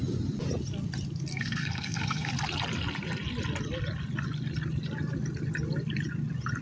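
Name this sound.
pouring water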